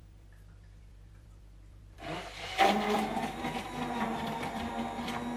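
Hand-held immersion blender switched on about one and a half seconds in, running in a jug of red beet juice to blend in locust bean gum for cold thickening. A loud jump as it starts, then a steady motor whine that dips briefly near the end.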